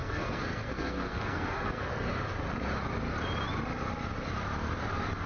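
Honda XRE 300's single-cylinder engine running steadily at low speed while filtering between cars in slow traffic, under an even rush of wind and road noise on the helmet camera's microphone.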